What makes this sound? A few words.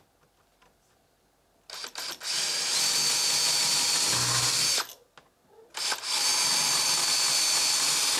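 power drill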